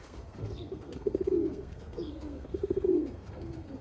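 Domestic pigeon cooing twice, about a second and a half apart. Each coo starts as a quick stutter that runs into a held low note and then slides down in pitch.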